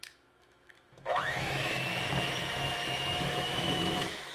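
Electric hand mixer switched on about half a second in, its motor whining up to speed and then running steadily for about three seconds as the beaters mix an egg into creamed butter and sugar. It then winds down near the end.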